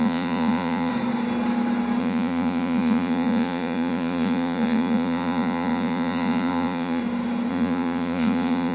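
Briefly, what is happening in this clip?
Ankarsrum stand mixer running steadily, its motor turning the bowl while the dough hook kneads bread dough: an even hum at a constant pitch.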